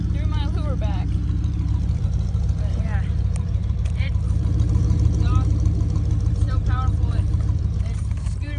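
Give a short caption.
Dodge Durango R/T's 5.9-litre V8 cranked and started.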